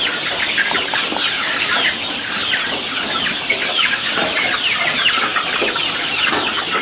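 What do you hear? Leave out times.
A large flock of chickens clucking and chirping without a break, many calls overlapping into a steady chatter.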